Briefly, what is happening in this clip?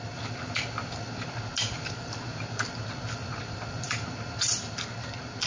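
A person chewing food with lip smacks.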